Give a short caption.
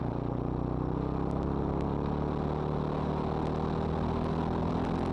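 Yamaha YFM660R Raptor quad's 660 cc single-cylinder four-stroke engine running under way, its note rising and falling with the throttle while it is ridden gently during break-in. Heard through a helmet camera's microphone.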